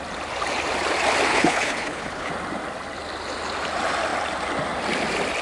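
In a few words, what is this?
waves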